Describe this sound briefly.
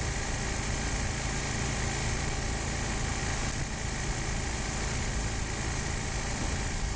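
Motorcycle engine running steadily at road speed, with wind rushing past, heard on board the bike.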